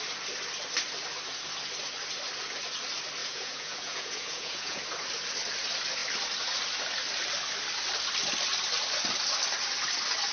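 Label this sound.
running water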